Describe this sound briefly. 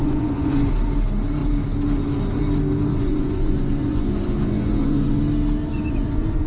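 CAT loader's diesel engine running steadily under load, its pitch rising and falling slightly as it works.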